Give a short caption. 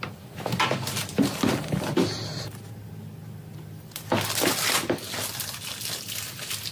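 Irregular clicks, knocks and rustling of hands working with tools and small parts.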